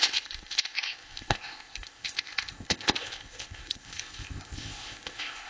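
Irregular clicks and knocks of fishing gear being handled in a small boat, over a low rumble.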